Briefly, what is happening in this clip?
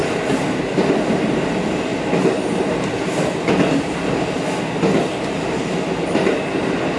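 KiHa 54 diesel railcar running along single track, heard from inside the rear cab: a steady diesel engine drone with scattered clicks of the wheels over rail joints.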